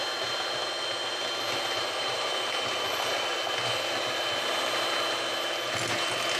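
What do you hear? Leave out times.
Bosch electric hand mixer running on low speed, its beaters whisking an egg-and-sugar batter in a bowl.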